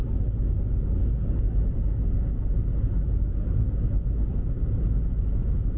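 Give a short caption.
Car driving on the road: a steady low rumble of tyre and wind noise that stays even throughout.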